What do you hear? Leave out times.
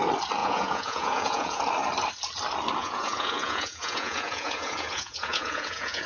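Tap water pouring and splashing onto banana leaves as they are rinsed under a running tap.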